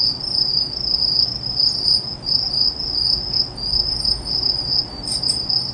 Night 3 (Loop)
Crickets chirping in the night.
ambianca, ambience, ambient, chirp, cricket, crickets, field-recording, insects, nature, night, nighttime, outdoors, outside